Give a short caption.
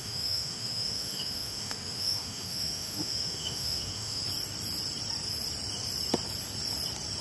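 Chorus of night insects, crickets among them, chirping steadily in a high-pitched pulsing drone.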